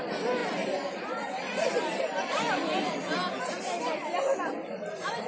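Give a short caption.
Chatter of a crowd of schoolgirls talking at once: an even babble of many overlapping voices, with no single voice standing out.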